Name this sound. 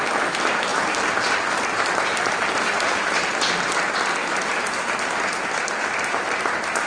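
crowd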